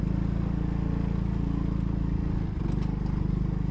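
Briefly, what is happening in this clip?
A small engine running steadily.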